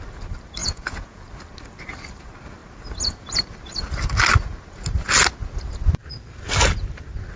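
Maize husks being torn off the cobs by hand: three short tearing rustles, about four, five and six and a half seconds in.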